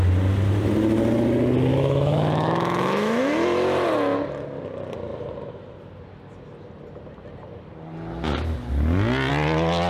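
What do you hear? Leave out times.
Ford Mustangs, one of them a Shelby GT500, accelerating hard past the camera one after another. There are four loud runs, each a rising engine note; the longer runs drop in pitch at gear changes.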